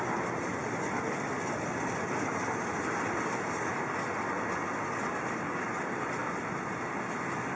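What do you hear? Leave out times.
Freight train of Uacns powder silo wagons rolling past close by, a steady, loud noise of wagon wheels running on the rails.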